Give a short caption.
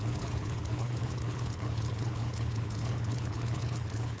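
A drag-racing car's engine idling with a steady low drone.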